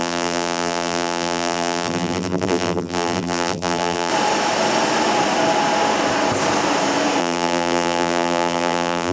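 Docklands Light Railway train pulling out of the platform, its electric traction motors whining over the steady running noise of the wheels on the rails as it moves off past the platform.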